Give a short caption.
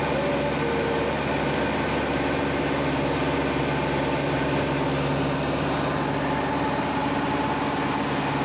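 Piston engine and propeller of a Van's RV-6 light aircraft in steady cruise, heard inside the cockpit as an even, unbroken drone.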